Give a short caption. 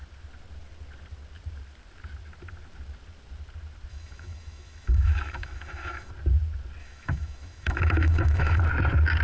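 Wind buffeting the microphone over river chop lapping against a kayak hull.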